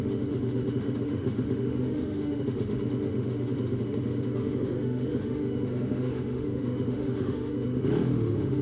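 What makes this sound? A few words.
motorcycle engine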